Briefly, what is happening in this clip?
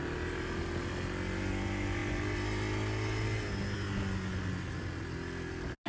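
An ATV's engine runs loudly while it is ridden along a dirt track. Its pitch rises and falls as the throttle is opened and eased.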